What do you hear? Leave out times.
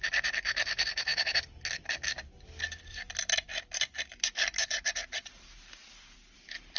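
A hobby knife blade scraping the jagged broken rim of a mug in rapid repeated strokes, trimming the broken edge down, with a thin squeaky ring to each stroke.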